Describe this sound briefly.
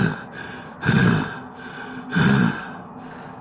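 A man breathing hard.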